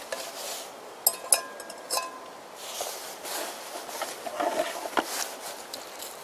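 Stainless steel cooking pot set down on the pot supports of a small gas canister stove: a few sharp metallic clinks with a brief ring about a second in, followed by quieter handling knocks.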